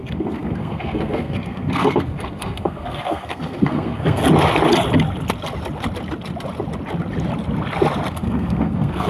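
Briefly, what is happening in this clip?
Wind buffeting the microphone over choppy sea.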